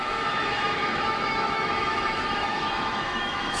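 Stadium background noise: a steady crowd hum with held, horn-like tones sounding throughout.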